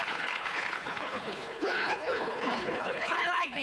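Studio audience laughing and applauding, dying away over about three seconds. A woman's voice starts speaking near the end.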